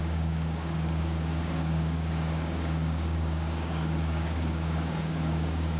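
Motorboat engine running steadily, a low even drone, with wind and water rushing noise over it.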